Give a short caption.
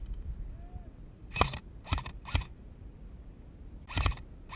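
Airsoft rifle firing single shots.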